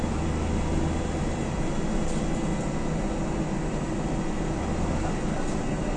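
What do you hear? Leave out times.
Alexander Dennis Dart single-deck bus under way, heard from inside the cabin: its engine runs steadily under the road and tyre noise.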